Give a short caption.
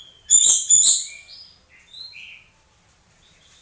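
Oriental magpie-robin (kacer, black-and-white poci type) singing.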